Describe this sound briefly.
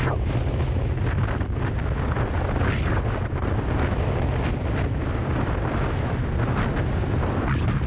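Strong wind buffeting a skier's camera microphone, a loud, steady rumble, with the hiss and scrape of skis sliding over snow coming and going with the turns.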